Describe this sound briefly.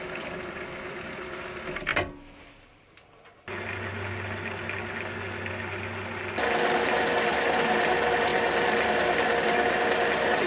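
Mini lathe running and turning a metal spindle, the tool taking a cut with chips coming off.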